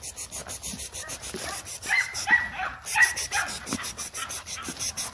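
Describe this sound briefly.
American pit bull terrier hard at work chasing a flirt-pole lure: fast, rhythmic panting all through.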